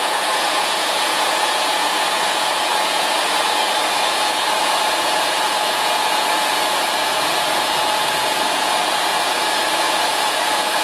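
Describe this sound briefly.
TF-1408 pet hair dryer blowing steadily into a poodle's coat: an even rush of air with a faint whine held on one pitch.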